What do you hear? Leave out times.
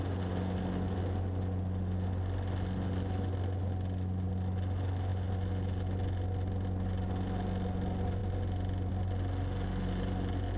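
Turboprop airliner's engines and propellers at takeoff power, heard inside the cabin during the takeoff roll and climb-out.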